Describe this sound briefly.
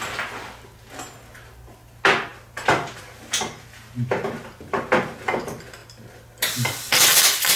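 MIG welding arc in short-circuit transfer, with wire fed at 240 inches a minute at about 18.8 volts: a steady, dense crackle.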